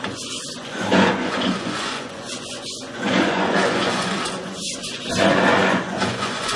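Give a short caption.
Sewer inspection camera's push cable being fed by hand down the drain line.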